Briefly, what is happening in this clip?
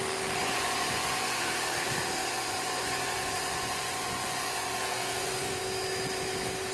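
SJM430 radio-controlled helicopter in flight, its rotor and motor making a steady whine. The whine grows louder as the helicopter comes down and in close.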